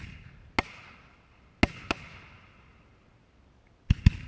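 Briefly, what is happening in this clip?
Aerial fireworks shells going off.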